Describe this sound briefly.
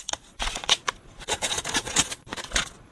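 Close-miked handling of pet-treat packaging: scissors cutting the tops off stiff foil-lined snack pouches and the pouches crinkling, with small tongs clicking freeze-dried treat cubes into a plastic box. The sound is a dense run of sharp clicks, snips and crinkles.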